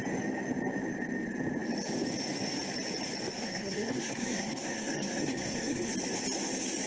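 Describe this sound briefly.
Loud, steady, noisy soundtrack of a shared art video: a dense wash of harsh noise with a few held high tones, and no voice.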